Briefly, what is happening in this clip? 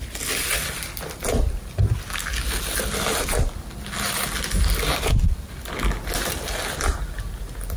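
Glossy slime being squished, folded and stretched by hand through a layer of foam beads, giving irregular clicks and crackles with short sticky squelches.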